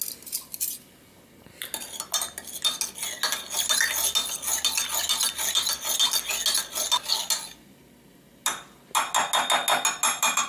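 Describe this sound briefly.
Metal spoon stirring milk and vinegar in a glass measuring jug, clinking against the glass. A few separate taps come first.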